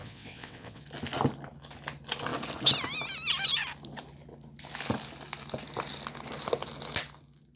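Clear plastic shrink-wrap crinkling and crackling irregularly as it is tugged and peeled off a spiral-bound notebook. About two and a half seconds in, a short wavering high voice-like sound.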